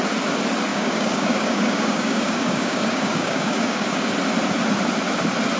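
Steady, even hiss of room background noise with no distinct events.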